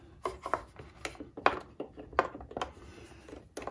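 Light plastic clicks and knocks, about eight scattered over a few seconds, as a motorcycle's plastic fuse box cover is fitted back in place and a hex driver is set to its bolt.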